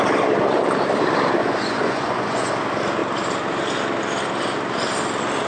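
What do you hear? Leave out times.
Long-handled floor scraper rasping over the acrylic hardcourt surface as the patched tennis court is scraped and sanded down for resurfacing.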